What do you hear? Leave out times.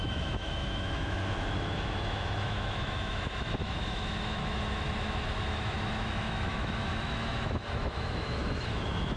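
2017 Triumph Tiger XCx's three-cylinder engine running under way, with wind and tyre noise.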